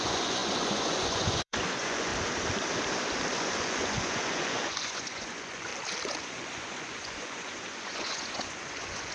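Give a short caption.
Shallow rocky stream rushing over stones, close to the water.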